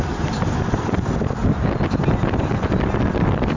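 Car driving through city traffic: a steady rumble of engine, tyre and wind noise.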